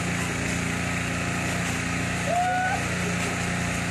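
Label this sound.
engine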